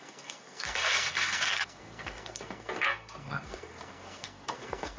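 Packing material rustling and crinkling as it is rummaged through inside a cardboard shipping box, with a few sharp knocks and clicks.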